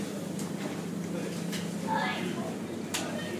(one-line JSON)
{"title": "Husavik, Iceland grocery store", "date": "2010-07-21 14:45:00", "description": "shopping in Kasko grocery store in Husavik, Iceland", "latitude": "65.40", "longitude": "-13.67", "altitude": "1", "timezone": "Atlantic/Reykjavik"}